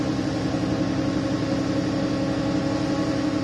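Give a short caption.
Alexander Dennis Enviro 300 single-deck bus's diesel engine running steadily, heard from inside the passenger saloon as a steady hum over a rumble.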